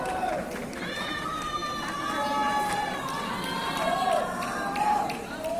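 Several people shouting and calling out at once, in long, drawn-out calls that overlap, with a few sharp clicks in between.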